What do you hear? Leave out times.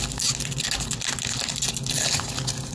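A trading card pack's wrapper being torn open and crinkled in the hands.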